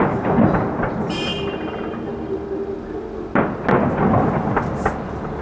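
Fireworks going off at a distance: sharp booms of aerial shells bursting in a quick cluster at the start and another cluster about three to four seconds in, with rumbling and crackle between the bangs.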